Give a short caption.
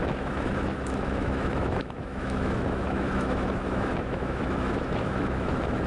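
Sports car cruising along a country road: a steady engine drone under heavy wind buffeting on the microphone and road noise.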